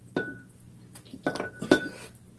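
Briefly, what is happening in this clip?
A handful of light clicks and clinks, some with a brief ring: chopsticks and tableware knocking on a ceramic plate while sauced fried chicken is eaten.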